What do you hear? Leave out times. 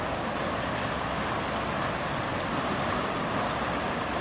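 Steady rushing noise of sea surf breaking on the shore below, even and unbroken.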